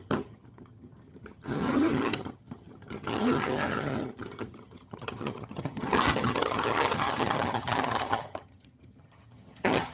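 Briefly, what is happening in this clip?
Hands handling a clear vinyl toy pouch and hard plastic doll accessories: stretches of crinkling plastic broken by quick clicks and taps of plastic pieces.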